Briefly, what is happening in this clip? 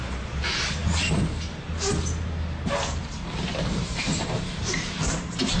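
A steady low engine hum with several sharp knocks and thuds.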